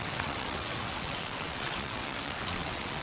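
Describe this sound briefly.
A steady, even hiss with faint scattered ticks.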